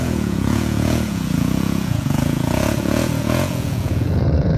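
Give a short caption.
ATV engine revving as it ploughs through a mud hole, with mud and water spraying and clattering against the machine.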